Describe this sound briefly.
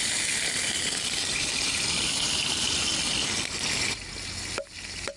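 Turkey wing sizzling in hot oil in a pan over a wood fire, a steady hiss.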